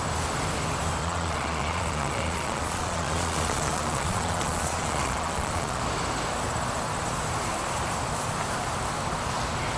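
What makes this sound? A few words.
outdoor ambience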